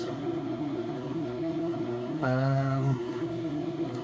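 Steady electrical hum from a SunGold 18 kW LFPV-series inverter charger, powered up and running on grid power. Just past halfway, a short, louder low-pitched tone lasts under a second.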